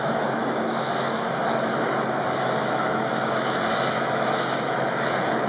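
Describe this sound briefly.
Claas Jaguar self-propelled forage harvester chopping maize at working speed: a loud, steady machine drone with a constant pitched hum.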